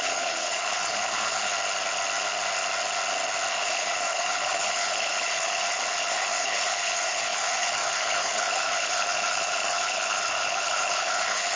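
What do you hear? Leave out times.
The two-stroke glow (nitro) engine of a Tamiya TGX 1/8 RC car running steadily with its wheels spinning off the ground, a continuous high buzz.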